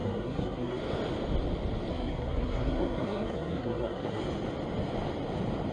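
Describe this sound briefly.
Heavy sea surf breaking and washing over sandstone rock ledges: a steady, continuous rush of churning water.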